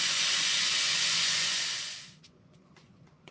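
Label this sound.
steamer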